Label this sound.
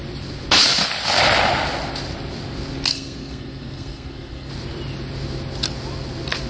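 rifle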